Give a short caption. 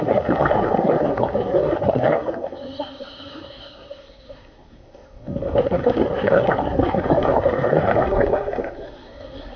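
A diver breathing through a scuba regulator underwater.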